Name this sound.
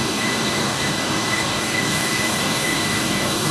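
machinery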